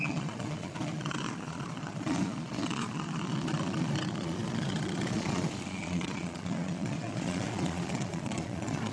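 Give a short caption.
A line of Harley-Davidson V-twin motorcycles riding slowly past at low revs, their engines giving a steady, continuous low rumble as one bike follows another.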